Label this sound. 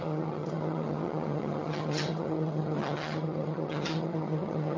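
caulking gun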